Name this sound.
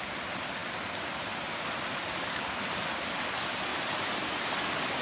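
creek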